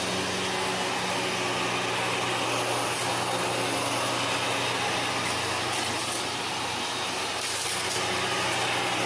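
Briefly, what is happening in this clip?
Kenmore upright vacuum cleaner running over carpet, its motor droning steadily and the suction noise swelling and easing as it is pushed back and forth.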